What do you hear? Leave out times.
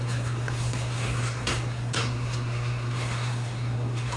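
Sticker sheets being flipped through and handled: soft paper rustles with a few sharp snaps and taps as pages turn, over a faint steady hum.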